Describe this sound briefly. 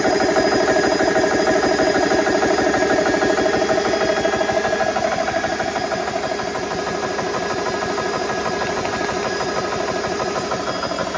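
GX Pump CS3 portable high-pressure air compressor running steadily, its electric piston pump beating at a fast, even rhythm with a steady hum. It is filling an HPA air tank.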